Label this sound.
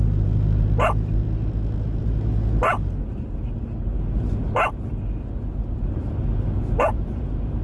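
dog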